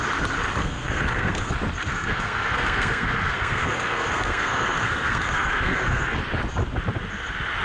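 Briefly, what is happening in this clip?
Wind buffeting the microphone and tyre-on-road noise from a Dualtron electric scooter ridden fast, with a thin high whine coming and going.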